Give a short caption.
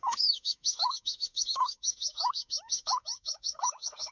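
White-breasted waterhen chicks peeping for their parent: a rapid string of thin, high peeps over a series of lower single notes.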